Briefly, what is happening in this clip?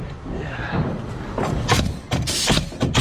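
Wind rumbling on the microphone, with a run of sharp knocks and clatter from OSB sheathing and framing lumber being handled.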